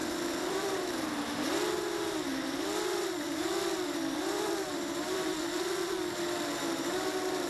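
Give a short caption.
ZMR250 racing quadcopter's four DYS BE1806 2300KV brushless motors spinning KingKong 5040 bullnose props, heard from the onboard camera. It is a steady buzzing whine whose pitch keeps wavering up and down with the throttle.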